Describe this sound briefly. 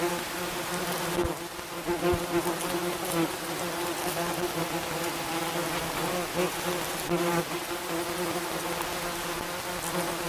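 A swarm of wasps buzzing as they feed: a steady hum.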